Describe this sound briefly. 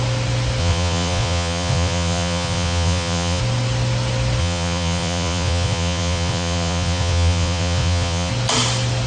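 Sharp LMV-42 vertical milling machine humming steadily, with a constant tone, while its servo power feed drives the table along its length.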